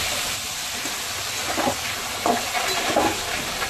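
Potato and radish chunks frying in hot oil with cumin seeds in a metal kadai: a steady sizzle, with a few short scrapes or knocks of a spatula as they are stirred.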